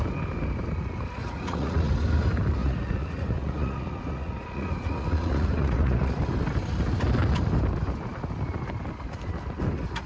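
A Hero Splendor motorcycle's small single-cylinder engine running while the bike is ridden, with wind buffeting the microphone. A few sharp knocks come through, the rattling the owner blames on having the bike raised.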